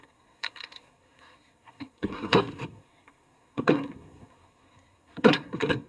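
Handling noise from a bundle of spark plug wires and their plastic distributor cap: three short bursts of rubbing and knocking, about a second and a half apart.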